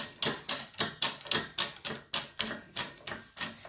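Bottle jack of a hydraulic press being pumped by its lever handle: a quick, even run of metallic clicks, about four a second. The jack is building up pressure on the press toward about 1,800 to 2,000 pounds.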